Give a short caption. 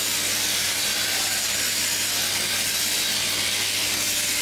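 Electric sheep-shearing handpiece on an overhead drive running as it shears a sheep: a loud, steady buzzing hiss of comb and cutter through the fleece over a low drive hum.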